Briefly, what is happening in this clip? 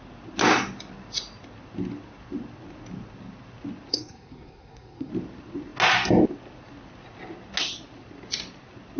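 Small magnetic balls clicking as they snap onto a block of magnet balls and are pressed into place, with soft handling sounds between. The clicks come irregularly.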